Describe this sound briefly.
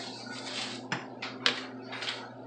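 Knocks and rustling as live blue crabs are handled out of a paper bag at a steaming stockpot.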